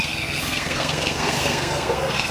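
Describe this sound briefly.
Birds calling.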